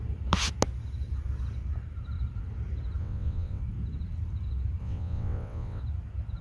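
Outdoor ambience: a low wind rumble on the microphone, with a few sharp knocks about half a second in. Faint, high, short pulsed chirps repeat about twice a second, typical of an insect.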